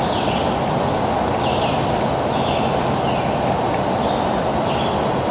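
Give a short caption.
Outdoor insect ambience: many short, quickly repeated high chirps over a steady hiss.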